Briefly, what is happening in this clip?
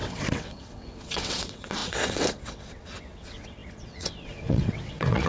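Handling noise: scattered knocks and rustling as things are moved about by hand.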